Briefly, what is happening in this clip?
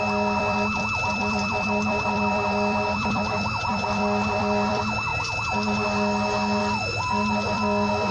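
Fire apparatus siren sounding.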